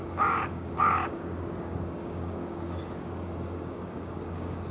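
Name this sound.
bird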